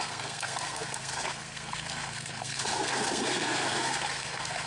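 Dogs swimming and paddling: water splashing and sloshing around them, louder from about three seconds in.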